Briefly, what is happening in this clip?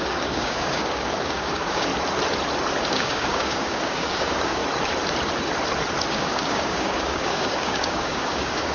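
A flowing stream babbling steadily, with faint scattered splashes.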